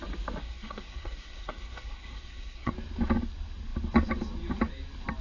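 Footsteps of several hikers scuffing and crunching on a rocky gravel path, an irregular run of short crunches that grows louder about halfway through, over a steady low rumble on the microphone.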